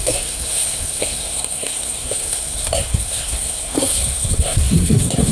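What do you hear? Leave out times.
Green chillies and garlic sizzling in mustard oil in a metal kadai.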